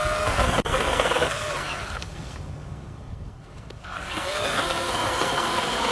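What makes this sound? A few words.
pole saw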